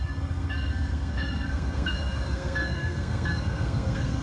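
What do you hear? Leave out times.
Amtrak GE P42DC diesel locomotive rumbling past as the train pulls into the station, loudest as the locomotive goes by.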